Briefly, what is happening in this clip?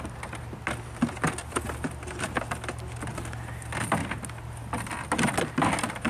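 Goat kids' hooves knocking and scraping on wooden cable-spool tops.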